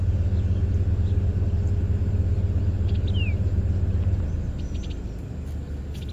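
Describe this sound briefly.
Outdoor ambience.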